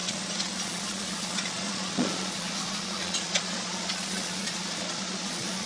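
Scattered light metallic clicks from a long wrench being worked on a truck power steering gear box, over a steady low hum.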